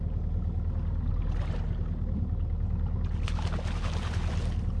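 Boat's Evinrude 115 outboard motor idling with a steady low hum, while a hooked fluke splashes at the surface about three and a half seconds in as it is reeled to the boat.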